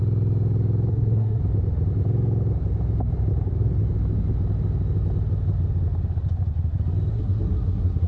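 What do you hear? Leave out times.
Motorcycle engine running under way.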